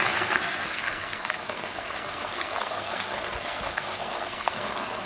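Chicken pieces frying in hot oil in a kazan: a steady sizzling hiss with fine crackles, a little louder in the first second and then settling.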